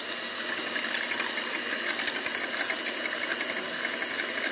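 Electric hand mixer running steadily, its twin steel beaters whisking three raw eggs in a glass bowl.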